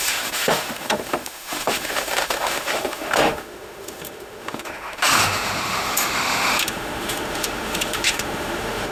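Footsteps, then a loud thump like a door shutting, keys in the ignition, and a Dodge Ram pickup's engine starting about four and a half seconds in and settling into a steady idle. Small plastic clicks of a cassette case being handled come near the end.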